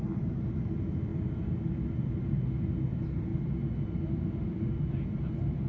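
Cabin noise of a Boeing 777-300ER in flight, heard from a window seat beside the engine: a steady low rumble of its GE90-115B turbofan and the airflow, with a few faint steady tones above it.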